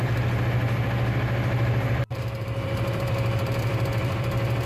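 Steady low engine and road drone inside a semi-truck's cab as it drives on the highway, with a steady mid-pitched hum over it. The sound drops out for an instant a little over two seconds in.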